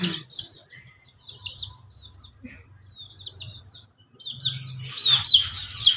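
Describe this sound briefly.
Domestic chicks peeping.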